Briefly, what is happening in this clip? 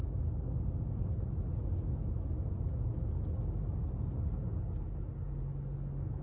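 Car driving along a road, heard from inside the cabin: a steady low rumble of engine and tyre noise.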